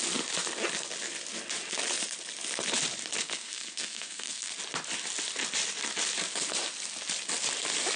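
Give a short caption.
Scissors cutting open a package while its packaging crinkles and rustles: a run of irregular short snips and crackles.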